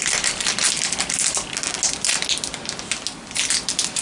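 Plastic packaging crinkling and rustling in irregular, close-spaced crackles as hands unwrap an action figure.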